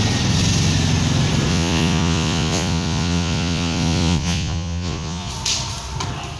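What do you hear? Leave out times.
Small motorbike engine idling steadily.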